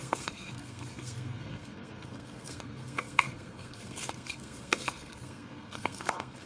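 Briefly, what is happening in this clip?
A hand kneading and mashing soft chhena on a steel plate: irregular light clicks, taps and scrapes against the metal, over a steady low hum.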